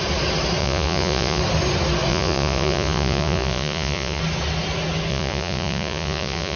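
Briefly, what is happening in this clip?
Steady low mechanical rumble with a droning hum.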